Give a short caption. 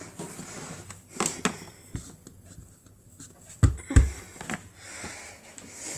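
Close handling noises: rustling and scraping as things are moved by hand, with a few dull knocks, two pairs of them.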